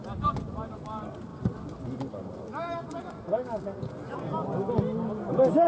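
Voices of players and spectators calling out across a football pitch, with a couple of brief knocks, and louder shouts rising near the end.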